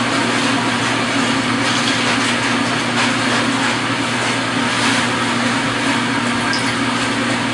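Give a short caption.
Steady low hum with an even background hiss, unchanging throughout, with a few faint soft clicks.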